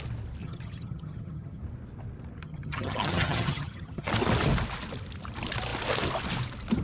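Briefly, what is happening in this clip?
Water splashing and sloshing in bursts around a large landing net held against the side of a kayak, with a musky in the net. A low wind rumble on the microphone runs underneath.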